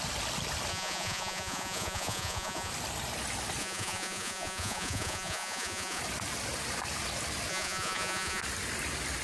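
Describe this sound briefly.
Steady rush of rainwater running.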